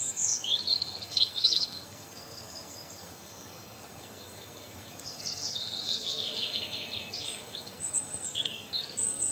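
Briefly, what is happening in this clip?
A songbird singing, about five phrases each a quick run of notes falling in pitch, some ending in a short higher note.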